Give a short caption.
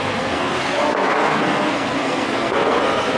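Steady hissing background noise.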